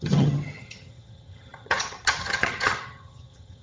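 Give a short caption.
Handling knocks and clicks of a Herters XK3 bolt-action rifle.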